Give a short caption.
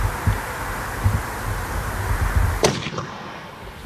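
Sir Lancelot aerial firework going off: a low rumble with scattered small pops.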